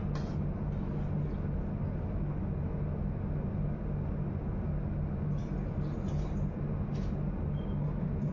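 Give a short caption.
Hot water poured from an electric kettle into a large stainless steel pot of rice, with several sharp metal clinks of kettle and pot.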